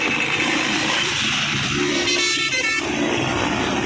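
Several small motorcycles running over sand, making a dense mixed engine noise. A brief horn-like toot sounds about two and a half seconds in.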